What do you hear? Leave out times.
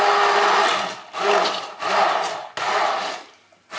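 Immersion (stick) blender pureeing chunks of cooked zucchini and onion in broth in a stainless steel pot.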